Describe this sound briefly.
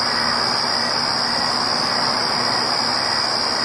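Night chorus of crickets: a steady, unbroken high-pitched trill, over a faint background hiss and hum.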